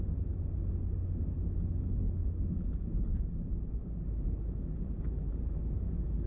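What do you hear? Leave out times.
Pickup truck driving on a snow-covered road, heard from inside the cab: a steady low rumble of engine and tyres.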